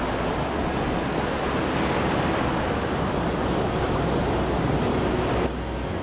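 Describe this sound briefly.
Waves and surf washing, with wind rumbling on the microphone.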